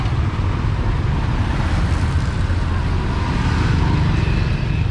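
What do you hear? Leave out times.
Street traffic: a steady rumble of passing road vehicles. Over it, a high-pitched beeping comes in runs of quick pulses, several times.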